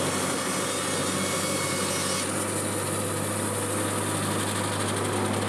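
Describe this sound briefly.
Wood-Mizer LT70 electric band sawmill running, powered by a diesel generator, with a steady low hum throughout.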